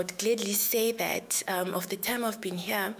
floor Pioneer House, Bulawayo, Zimbabwe - inside Radio Dialogue Studios
Rosie Ndebele, the station's youths coordinator talks about her work with young people, and the important role women play in society…